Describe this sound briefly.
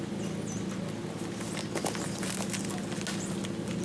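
Pickup truck engine running low and steady as it slowly reverses, towing a trailer-mounted aerial lift.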